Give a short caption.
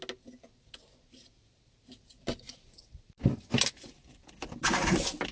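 Hand tool scraping rapidly along a light-wood workpiece in two short bouts, with scattered clicks and knocks as the wooden parts are handled on the bench.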